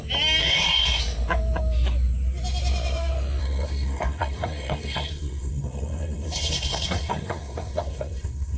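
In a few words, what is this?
goat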